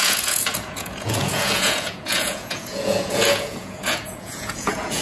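Screws and washers tipped out of a small plastic bag onto a wooden tabletop, clattering in a short burst at the start, then scattered light clicks as they are spread and picked through by hand.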